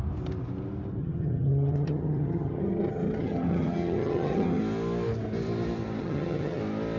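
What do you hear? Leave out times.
Car engines revving hard, their pitch climbing and falling repeatedly.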